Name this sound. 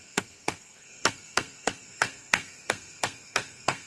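knife chopping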